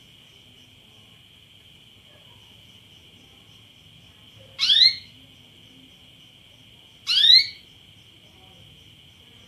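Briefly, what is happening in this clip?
Female domestic canary giving its mating-solicitation call.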